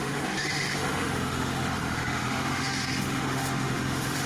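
Off-road 4x4 engine running steadily at low revs, heard from inside the cab while crawling along a rough track, with a few short rustling scrapes of branches brushing the body.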